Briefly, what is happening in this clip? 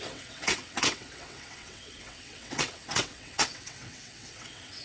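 Five sharp knocks.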